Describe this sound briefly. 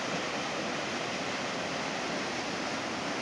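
Flash flood in a desert wash: muddy floodwater rushing and churning over the channel bed, a steady rush of turbulent water.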